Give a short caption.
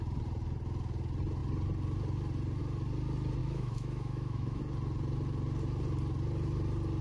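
Motorcycle engine running steadily under way on a rough dirt track, with a few brief clicks.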